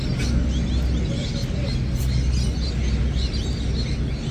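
Many small birds chirping in quick, scattered calls over a steady low outdoor rumble.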